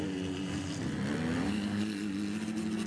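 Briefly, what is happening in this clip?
Motocross bikes racing, several engines overlapping and revving up and down again and again.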